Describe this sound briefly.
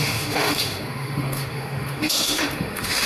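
Wet spinach leaves being pressed and turned by hand in a steel kadhai of heating water: soft rustling and squishing, with a scatter of light clicks and knocks against the pan.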